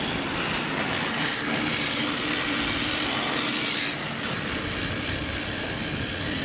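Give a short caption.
Electric radio-controlled drift car running and sliding on asphalt.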